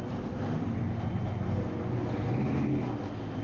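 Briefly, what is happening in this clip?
Pierce fire engine's diesel engine idling in the station bay.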